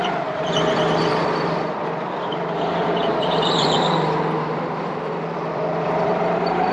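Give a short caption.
Go-kart running on track.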